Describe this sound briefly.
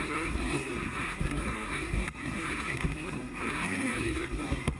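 A 450 cc four-stroke racing quad's engine running hard, heard on board, its pitch rising and falling again and again as the throttle is worked and gears change.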